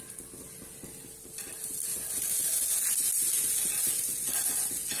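A pancake frying in oil on a hot nonstick tawa: a fine, continuous crackling sizzle that grows louder about halfway through, with a metal spatula scraping under the pancake's edge.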